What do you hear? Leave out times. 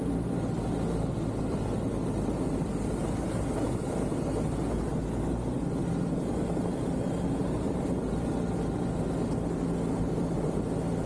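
A vehicle engine running steadily under road noise.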